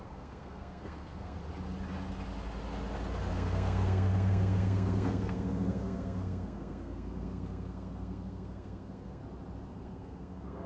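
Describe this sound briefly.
A box truck drives past close by.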